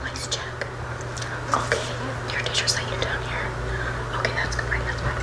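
A girl whispering close to the microphone, over a steady low hum, with one sharp click near the end.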